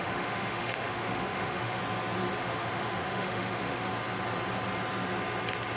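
Handheld IPL hair-removal device running with a steady fan hum, giving two sharp clicks, about half a second in and near the end, as it fires its light pulses on the skin.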